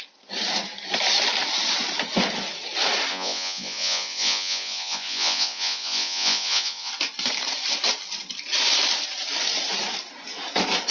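Thin paper wrapping crinkling and rustling as a large wrapped box is handled and turned, with a sharp knock about two seconds in and another past seven seconds.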